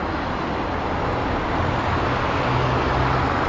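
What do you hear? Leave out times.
City street traffic.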